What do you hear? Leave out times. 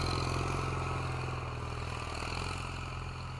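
Air-cooled Onan NHC flathead flat-twin engine of an EFI-converted Gehl 2500 skid steer running steadily, growing fainter as the machine moves away.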